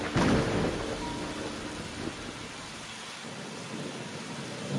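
Rain ambience with thunder: steady rain, a sudden thunderclap about half a second in that rumbles away over the next couple of seconds, and another clap starting at the very end.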